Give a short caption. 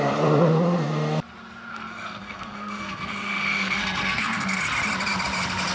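Škoda Fabia R5 rally car's 1.6-litre turbocharged four-cylinder engine driven hard, its pitch climbing through the gears and dropping on lifts and braking. It comes as several separate passes, each breaking off abruptly into the next.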